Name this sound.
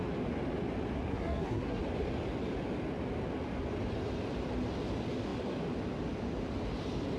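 passenger train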